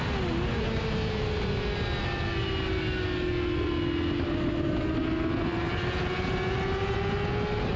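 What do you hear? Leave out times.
Motorcycle engine running hard at high revs on a race track, its note rising and falling gently several times.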